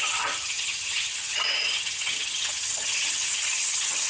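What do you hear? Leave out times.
Sliced onions frying in hot oil with cumin seeds in a nonstick pan: a steady sizzle, stirred with a silicone spatula, with a few louder strokes of the spatula.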